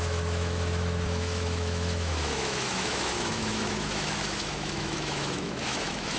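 Small boat's outboard motor running steadily, then throttled back about two and a half seconds in and running on lower and quieter as the boat slows on its approach, with wind and water noise throughout.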